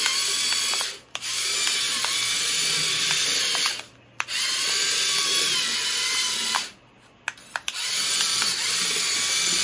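Homemade remote-control model tractor's small electric drive motor and torque-geared gearbox whining as it drives, with light gear ticking. It runs in spurts, cutting out briefly about a second in, again around four seconds, and for about a second near seven seconds, then starting again.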